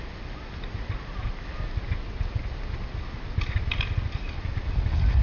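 Low rumble of wind and walking movement on a body-worn action camera's microphone, with a short cluster of sharp clicks about three and a half seconds in.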